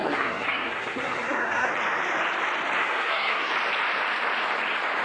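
Audience applauding, a dense, steady clapping that thickens about half a second in.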